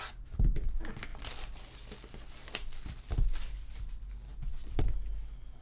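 Plastic shrink wrap being torn and crinkled off a trading-card box, with a few knocks and one sharp click as the box is handled.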